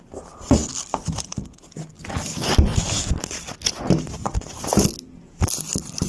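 Close handling noise from a hand gripping and moving a phone right at its microphone: scattered clicks and knocks with crinkling rustles in between.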